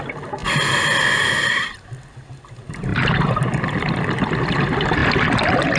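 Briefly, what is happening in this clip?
Scuba diver breathing through a regulator underwater: long bubbling exhalations alternate with short hissing inhalations, four breaths in all.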